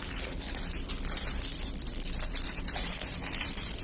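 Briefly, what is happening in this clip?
Small clear plastic bags of diamond painting drills crinkling and rustling as they are picked up and sorted by hand, a dense run of fine crackles.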